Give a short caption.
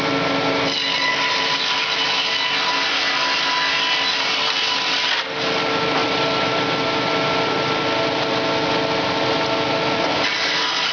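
Hydraulic lumber edger running, its circular saw blades ripping the edges off boards fed through one after another.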